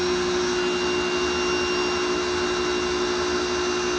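Pressure washer's three-piston positive displacement pump running steadily while pumping waste oil, a constant hum with a few steady tones.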